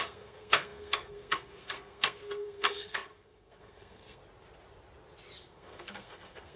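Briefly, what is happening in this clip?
Australian urban birds calling.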